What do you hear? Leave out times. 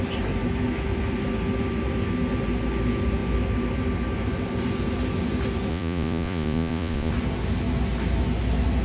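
Mitsubishi elevator traction machine running on a test trip after rotary encoder work.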